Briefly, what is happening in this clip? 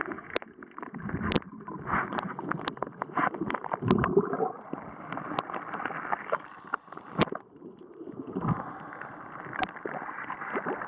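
Scuba divers' exhaled air bubbling out of their regulators, heard underwater.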